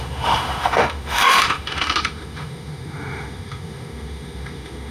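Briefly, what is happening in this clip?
Handling noises from a TV circuit board being turned over on a workbench and its cables moved: scattered clicks, knocks and scrapes.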